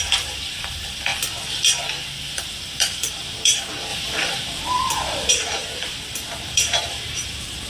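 Dried chickpeas deep-frying in hot oil in a wok, stirred with a perforated skimmer: a faint steady sizzle broken by sharp pops every half second to second as the chickpeas burst.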